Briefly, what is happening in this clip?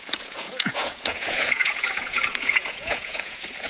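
Mountain bike riding down a rocky dirt trail: a steady rush of tyre and air noise, broken by many sharp knocks and rattles as the bike hits rocks and bumps.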